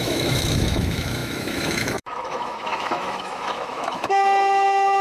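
Street noise with a heavy low rumble that cuts off abruptly, then quieter traffic noise. Near the end a car horn sounds in one steady blast of about a second.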